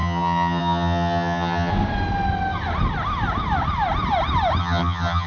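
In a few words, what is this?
ambulance siren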